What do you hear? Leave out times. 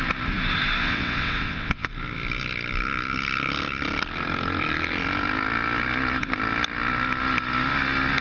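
Motocross bike engine at race pace, heard from on board, its revs rising and falling repeatedly as the rider works the throttle and changes gear.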